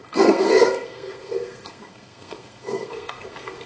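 A bear cub eats from a stainless steel bowl. A loud burst of eating noise comes about half a second in, then softer bouts of chewing and slurping.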